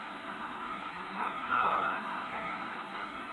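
Brief, indistinct voice sounds, once about one and a half seconds in and again near the end, over a steady hiss.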